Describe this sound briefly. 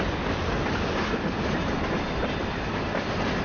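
Covered hopper cars of a long freight train rolling slowly past, steel wheels on the rails giving a steady rumble with scattered clicks and knocks. Wind buffets the microphone.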